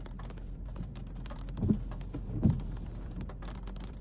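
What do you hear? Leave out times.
Rain beginning on a car, heard from inside.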